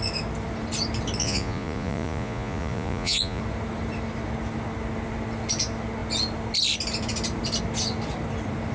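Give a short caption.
Lovebirds chirping.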